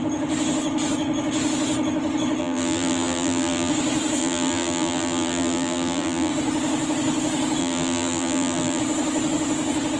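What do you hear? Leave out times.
Air spray gun hissing as paint is sprayed onto a car panel.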